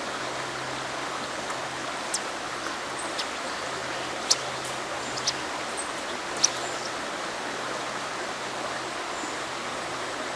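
Steady rushing of a shallow river flowing over stones, with a few short sharp clicks about two and a half to six and a half seconds in.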